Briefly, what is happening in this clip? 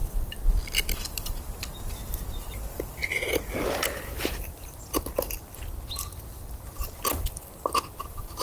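Knife blade carving into a split log, gouging out a small air-inlet hole for a log rocket stove: irregular sharp clicks and cracks as chips of wood break away, with some softer scraping.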